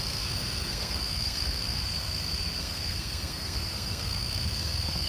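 Steady insect chorus: a constant high-pitched trill, with a low rumble underneath and a faint short falling call near the end.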